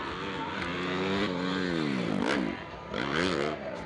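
Motocross bike engine revving hard as it races past close by. The pitch climbs, then drops sharply at the loudest point about two and a half seconds in, and the engine revs up and falls away once more shortly after.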